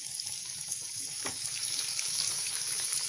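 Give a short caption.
Hot oil sizzling and crackling steadily as vermicelli-coated banana fritters deep-fry in a kadai.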